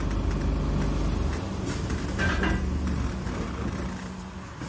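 London bus engine and road rumble heard from inside the bus, dying away as the bus slows and settling to a steady idle hum. A brief high squeak comes about halfway through.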